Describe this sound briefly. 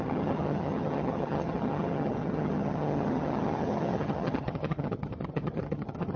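Steady road and engine noise inside a moving car's cabin.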